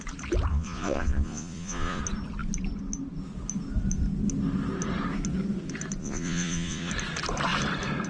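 Spinning reel cranked steadily on a lure retrieve, ticking about three times a second, with a few soft water splashes and swirls from an asp chasing the lure near the surface.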